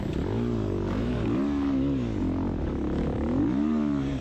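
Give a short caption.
A GasGas MC 450F dirt bike's single-cylinder four-stroke engine being ridden hard off-road, its pitch rising and falling again and again as the throttle is opened and closed.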